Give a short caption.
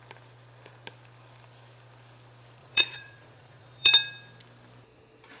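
Beaten egg hitting hot oil in a frying pan.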